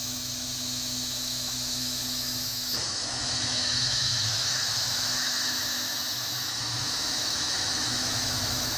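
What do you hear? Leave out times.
PM30-MV milling machine cutting aluminium with an endmill: a steady spindle-motor hum under a constant hiss from the coolant nozzle.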